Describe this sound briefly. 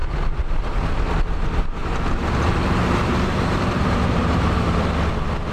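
Tractor engines running with a steady low engine note.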